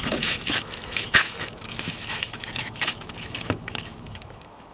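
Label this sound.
crunching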